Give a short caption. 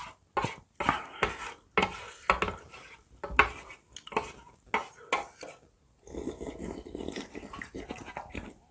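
Close-up eating sounds: chewing and lip smacks, with a wooden spoon scraping and tapping in an aluminium lunchbox tin as the last of the spicy broth and rice is scooped up and slurped.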